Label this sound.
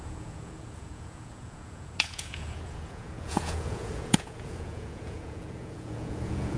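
baseball glove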